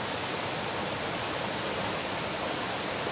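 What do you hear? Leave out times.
Running water of a stream, a steady, even hiss.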